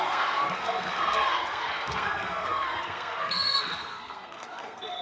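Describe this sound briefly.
Sounds of a basketball game in a gym: a basketball bouncing on the hardwood court amid many shouting voices.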